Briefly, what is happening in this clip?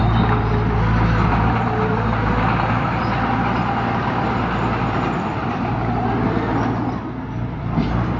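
Diesel engine of a small Komatsu D20P crawler bulldozer running steadily while it works.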